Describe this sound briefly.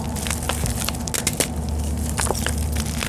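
Gloved hands crushing and crumbling dry red clay dirt in a plastic tub: a steady gritty crunching with many sharp cracks as lumps break, and dirt showering back onto the pile. A steady low hum runs underneath.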